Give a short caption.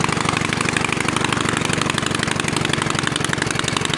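Lincoln Sport's two-cylinder Bristol Cherub aero engine running at low power on the ground, its rapid firing beats clearly heard, the pitch rising and falling slightly a few times as the throttle shifts.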